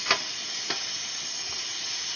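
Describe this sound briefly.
Oxy-propane torch with a six-flame head hissing steadily while brazing a steel plate.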